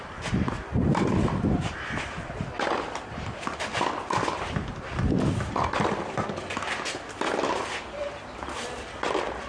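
Tennis balls struck by rackets and bouncing during a baseline rally: about seven sharp pops, roughly one every one and a half seconds, with softer shoe scuffs on the clay court between them.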